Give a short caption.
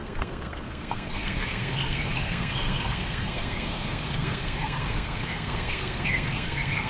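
Outdoor ambience of small birds singing and chirping.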